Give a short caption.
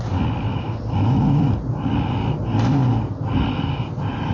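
A group of people doing loud rhythmic dhikr together.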